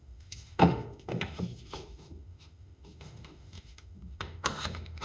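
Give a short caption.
Cordless drill boring dowel holes into the edge of a pine board through a plastic doweling jig.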